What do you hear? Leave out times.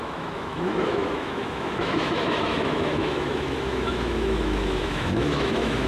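High-performance cars, among them a BMW M4, revving hard and accelerating away with some tyre squeal.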